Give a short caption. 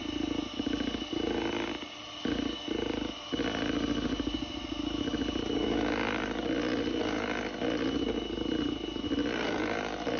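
Electric hand mixer running, its beaters whisking thick cake batter in a plastic bowl with a steady motor whine and frequent short knocks.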